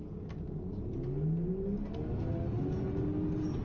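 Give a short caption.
Isuzu Erga Hybrid city bus heard from inside the cabin: its diesel engine idling with a steady hum while stopped.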